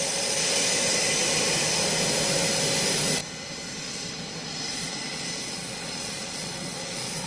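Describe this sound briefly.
Blue Angels F/A-18 jet taxiing, its twin jet engines running with a steady high whine over a loud rush.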